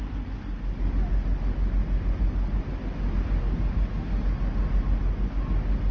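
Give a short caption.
River cruise boat's engine running steadily under way, with water churning in the wake and wind on the microphone.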